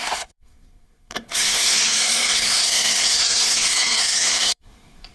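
Cordless drill spinning a conical bit against the cut end of a steel inner tie rod held in a vise. It spins up quickly, runs steadily for about three seconds and stops suddenly. Before that, a portable band saw cutting the rod is heard for the first half second.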